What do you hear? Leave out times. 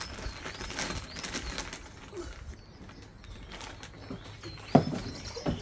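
Garden birdsong.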